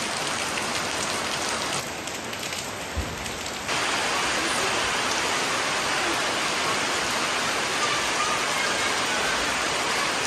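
Steady rain falling in a dense hiss, a little quieter for a couple of seconds about one and a half seconds in.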